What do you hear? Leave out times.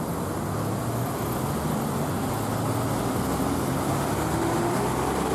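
Road traffic going by on a multi-lane road.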